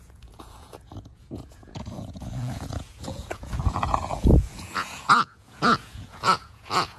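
English bulldog snorting and snuffling as it breathes, the rough 'fugo fugo' breathing of a short-nosed breed. There is one loud, deep snort just under four and a half seconds in, then a run of short, sharp snorts about twice a second as it walks.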